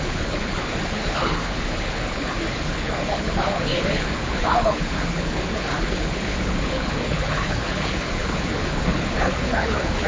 Beitou Park - In the rest of the tourists
26 October 2012, ~16:00